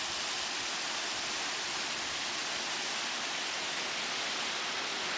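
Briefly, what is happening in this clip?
Waterfall pouring over rock ledges: a loud, steady rush of falling water.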